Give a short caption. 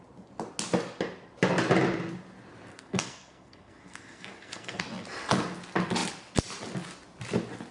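Scissors snipping and cellophane shrink wrap crinkling as it is cut and peeled off a cardboard jigsaw puzzle box, with scattered sharp clicks and taps.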